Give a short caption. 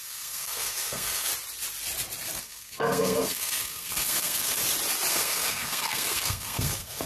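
Thin clear plastic film crinkling and rustling as it is pulled and stretched by hand over the rim of a plastic bowl.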